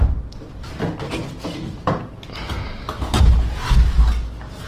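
A cardboard mailer box being handled and its lid opened, with several short knocks and scrapes of cardboard. The loudest is about three and a half seconds in.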